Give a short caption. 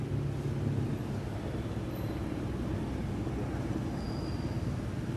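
Steady low rumble of a motor vehicle engine running, with two brief faint high chirps.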